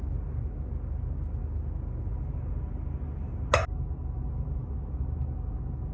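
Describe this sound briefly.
Steady low background rumble.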